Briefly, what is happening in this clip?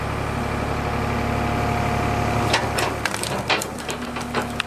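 Ford 555 backhoe's engine running steadily while its bucket and thumb grab and crush a pile of brush and dead branches.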